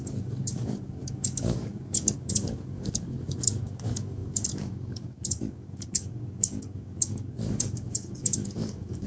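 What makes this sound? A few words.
hummingbird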